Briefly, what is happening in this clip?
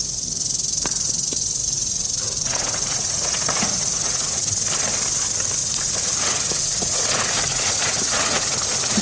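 Steady high-pitched hiss of an old television recording.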